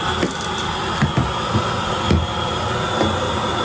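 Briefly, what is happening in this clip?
Shark vacuum cleaner running on carpet with a steady rush of suction, and about half a dozen sharp crunches and clicks as bits of debris are sucked up the wand.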